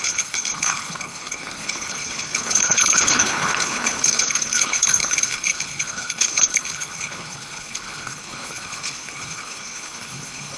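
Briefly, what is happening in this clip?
Mountain bike rattling over a rough dirt singletrack, its chain and parts jangling in irregular bursts as it takes bumps, with the tyres rolling over dirt and dry leaves.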